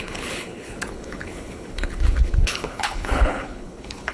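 Handling noise of an SKS rifle being moved and slung onto the shoulder: scattered light clicks and knocks, with a few dull thumps about two to three and a half seconds in.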